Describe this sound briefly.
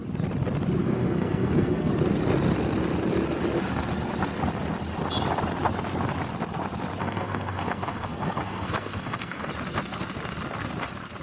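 Engine running and wind buffeting the microphone while riding along a road behind a motorcycle; a steady, dense rush of road noise.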